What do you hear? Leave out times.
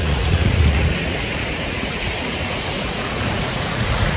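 Wind blowing over the microphone.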